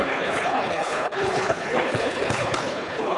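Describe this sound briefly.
Indoor mini-football game in a sports hall: players shouting and calling to each other over the thuds of the ball being kicked, all echoing in the hall.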